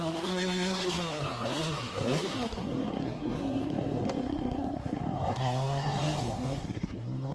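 Enduro dirt bike engines revving up and down on a steep, rocky trail climb, the pitch rising and falling in repeated throttle blips.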